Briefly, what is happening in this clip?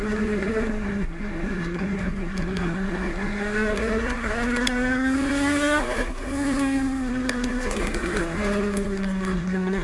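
2006 Suzuki GSX-R 600's inline-four engine heard onboard at racing speed, its note falling and rising several times as the bike slows for corners and drives out of them.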